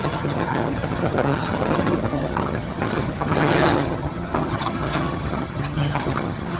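Irregular scraping, rubbing and knocking of a body and clothing against rock as a man squeezes and crawls through a narrow crevice between boulders, loudest about three and a half seconds in.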